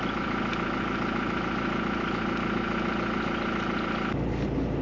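Toyota Hilux pickup engine idling steadily. About four seconds in it changes abruptly to a deeper, steadier rumble.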